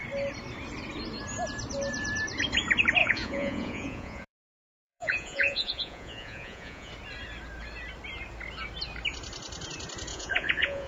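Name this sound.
bird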